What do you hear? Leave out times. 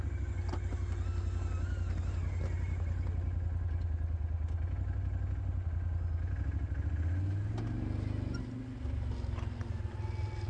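Vehicle engine running at low speed, its pitch rising and falling as the throttle is worked over rough ground.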